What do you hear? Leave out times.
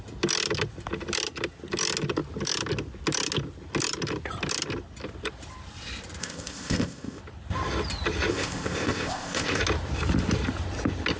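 Hand socket ratchet clicking in a regular run of strokes as a 13 mm nut on a vehicle battery terminal is unscrewed.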